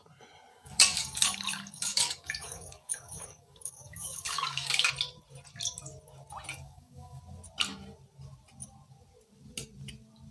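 Water splashing and dripping in a steel pot as a papaya is rubbed and turned by hand to wash it, in irregular bursts, with a few sharp clicks later on.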